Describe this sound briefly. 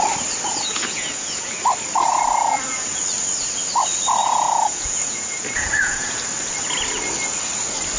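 Bushveld outdoor sound: a steady high-pitched drone of insects.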